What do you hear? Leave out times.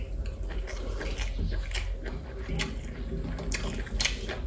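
Close-miked chewing and wet mouth sounds of a person eating a meal by hand, with many small irregular smacks and clicks.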